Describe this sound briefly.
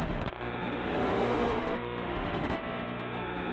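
FPV quadcopter's Brotherhobby 2205 1750KV brushless motors and propellers whining, the pitch rising and falling over and over with the throttle. The sound briefly drops away several times.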